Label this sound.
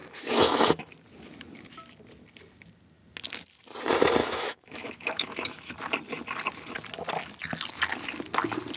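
eating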